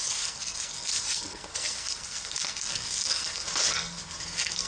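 Plastic snack packaging crinkling and crackling as it is handled, with a sharper crackle near the end.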